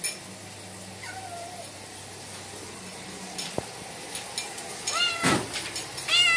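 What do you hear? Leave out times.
Black-and-white kitten meowing over and over.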